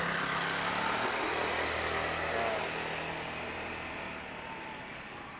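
An engine's steady low hum, fading away over the second half.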